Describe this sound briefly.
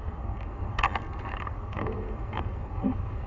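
Handling noise from rummaging through a metal wire rack: a few scattered clicks and knocks over a steady low rumble.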